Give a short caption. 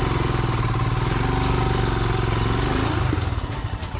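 Motorcycle engine running hard, its revs rising and falling again and again as the throttle is worked.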